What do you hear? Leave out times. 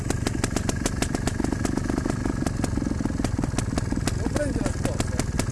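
Trials motorcycle engine idling steadily close by, its firing pulses even throughout.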